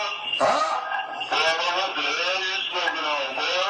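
A man speaking loudly into a radio studio microphone, his words hard to make out.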